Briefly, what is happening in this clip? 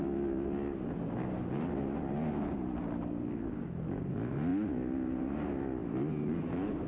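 Yamaha YZ250F four-stroke single-cylinder motocross engine, heard from the rider's helmet, revving up and dropping back again and again as the bike accelerates, shifts and slows around a dirt track.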